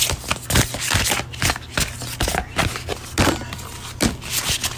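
Oracle cards being shuffled and handled by hand: a run of irregular soft slaps and flicks, over a steady low hum.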